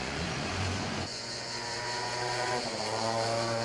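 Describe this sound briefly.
Outdoor rumble of wind and distant traffic.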